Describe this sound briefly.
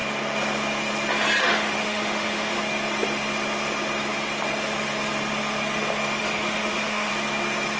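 Steady machine hum throughout, with scattered metal knocks and clanks from a floor jack and a steel bar being worked against a heavy milling machine's base.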